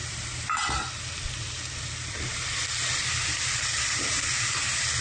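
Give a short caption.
Sliced onions frying in coconut oil in a pan, a steady sizzle.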